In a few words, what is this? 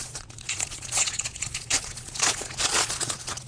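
card pack wrapper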